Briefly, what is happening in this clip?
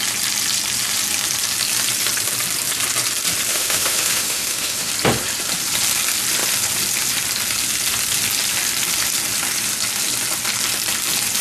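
Hand-twisted salt grinder clicking in three quick runs. After a sudden cut, mahi-mahi fillets sizzle steadily in hot oil in a frying pan.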